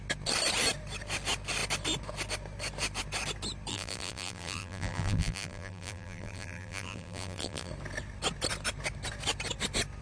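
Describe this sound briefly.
Blue tit nestlings begging at close range inside a wooden nest box, a rapid, raspy chatter of calls in loud bursts as the adult comes in to feed them.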